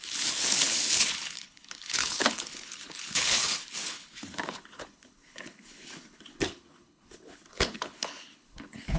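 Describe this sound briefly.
Thin plastic wrapping bag crinkling and rustling as it is pulled off a robot vacuum, in irregular bursts.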